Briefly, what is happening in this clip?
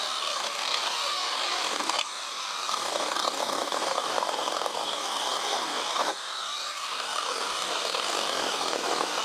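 Battery-powered Husqvarna Aspire 18-volt mini chainsaw (handheld pruner with a 10 cm bar and chain) running and cutting through deadwood branches: a steady motor whine with the chain chewing wood. It runs in a series of cuts.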